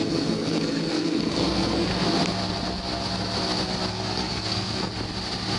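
Twin outboard motors of a fishing boat running steadily at cruising speed, with the rush of water and wind over the hull. The engine hum shifts in pitch about one and a half seconds in, and there is a single sharp click a second later.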